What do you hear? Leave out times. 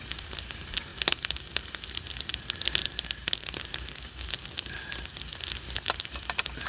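Food sizzling in a hot camp pot with a wood campfire crackling beside it.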